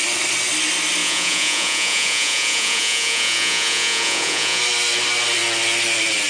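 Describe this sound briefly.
Milwaukee 4-1/2-inch small angle grinder cutting through a thin piece of metal with an abrasive wheel. It is loud and continuous, and the motor pitch dips and recovers as the wheel bites.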